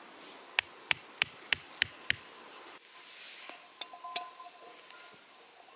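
Six quick knocks, about three a second, of wood striking wooden stakes being driven into the ground. Then a stainless steel camping cup clinks as it is handled and set down among the stakes, ringing briefly.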